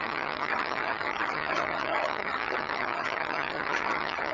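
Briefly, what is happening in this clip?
Steady, sustained applause from a large audience clapping together in a big hall.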